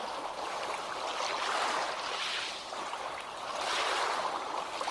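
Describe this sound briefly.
Ocean waves washing and splashing.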